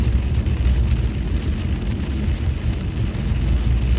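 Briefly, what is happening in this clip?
Car cabin on a rain-soaked freeway: a steady low road rumble under a constant hiss of rain and tyre spray on the car.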